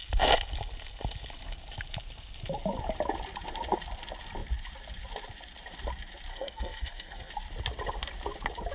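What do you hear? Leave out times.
Sea water sloshing and gurgling.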